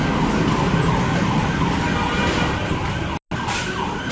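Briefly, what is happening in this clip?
Busy fast-food restaurant room noise: a steady wash of background sound with faint voices.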